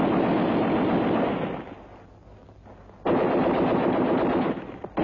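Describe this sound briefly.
Machine guns firing long bursts of automatic fire over troops in a live-fire training exercise.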